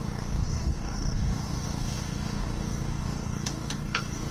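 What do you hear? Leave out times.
ETOOLAB TW170F half-inch-drive click torque wrench and its socket working a bolt, set to 35 foot-pounds.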